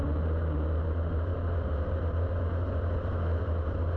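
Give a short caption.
Dirt-track race car's engine running hard at racing speed, heard from inside the cockpit: loud and steady, with a strong low rumble.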